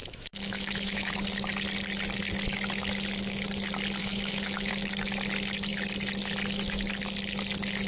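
Steady hiss with many small crackles from a wood-fired camp stove with a kadai of hot frying oil on it, over a low steady hum. It starts abruptly about half a second in.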